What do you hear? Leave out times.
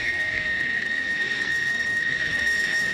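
F-16 fighter jets taxiing with their jet engines at idle: a steady high-pitched whine over a rushing hiss.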